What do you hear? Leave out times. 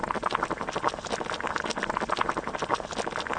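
Water boiling in a pot: a steady, dense bubbling.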